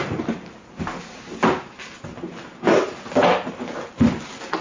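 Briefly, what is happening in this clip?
Packing tape on a cardboard box being slit and torn, and the box's flaps pulled open and folded back: an irregular string of rips, scrapes and rustles with a few sharp knocks of cardboard.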